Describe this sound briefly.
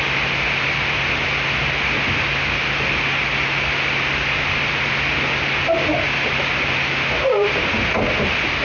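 Steady room hiss with a low, even hum underneath, broken only by a few faint clicks.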